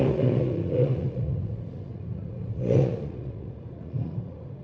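Two monster truck engines running hard in a side-by-side race, loud at first and fading as the trucks pull away, with a brief louder burst about three seconds in.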